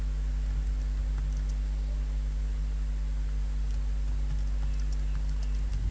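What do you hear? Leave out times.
Computer keyboard typing: light, scattered key clicks over a steady low hum.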